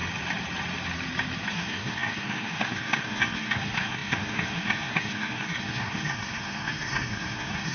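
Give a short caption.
Engine of an amphibious weed-cutting boat running steadily with a rapid, even clatter.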